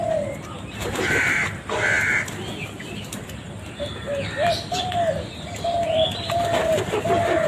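House crows calling: short, arched caws repeated about every half second through the second half, with two louder, harsher calls about one and two seconds in.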